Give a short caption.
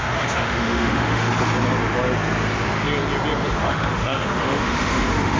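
Cars passing by on the road, their engine and tyre noise swelling and fading.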